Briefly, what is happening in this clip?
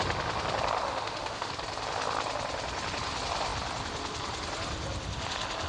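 UH-1 Huey helicopter running on the ground with its main rotor turning: a steady, loud engine-and-rotor noise with a rapid, even beat from the blades.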